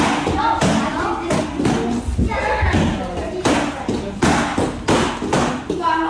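Taekwondo kicks landing on handheld kicking paddles: a run of about ten sharp smacks, one every half to three-quarters of a second, with voices in the background.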